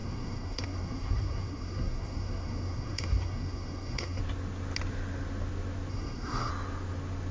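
About five sharp, separate clicks of a computer mouse and keyboard over a steady low hum, with a brief soft rustle about six and a half seconds in.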